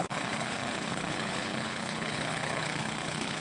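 Small-engine caged race cars running on a short oval track, several engines at once, a steady high-revving drone. The sound drops out briefly about a third of a second in, then carries on.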